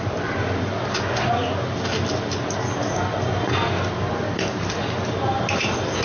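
A metal fork pricking whole amla (Indian gooseberries), the fruit turned in the fingers: faint, irregular clicks and scratches as the tines pierce the skin.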